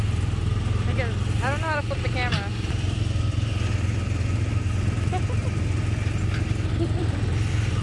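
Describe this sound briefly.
Small gasoline engine of a Tomorrowland Speedway ride car running steadily, a low droning hum that holds at one pitch as the car drives along the track.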